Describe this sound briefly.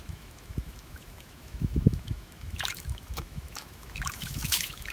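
Hands splashing and sloshing through shallow muddy water while groping in the mud for fish, with a few dull low thumps.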